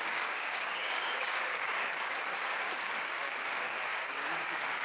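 Large audience applauding steadily, a dense, unbroken sound of many hands clapping.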